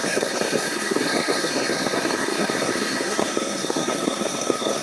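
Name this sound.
electric motor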